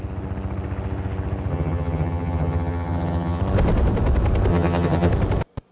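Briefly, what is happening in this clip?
Opening of a film trailer's soundtrack played over loudspeakers: a fast, rhythmic low thudding with a steady hum.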